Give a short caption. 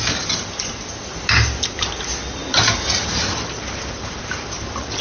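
A metal ladle clinking against the pot and a ceramic bowl as chicken soup is served. There are four sharp clinks.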